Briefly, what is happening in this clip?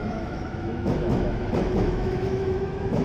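E257-series limited express train pulling out past the platform: its wheels clack over rail joints in quick pairs, over steady running noise.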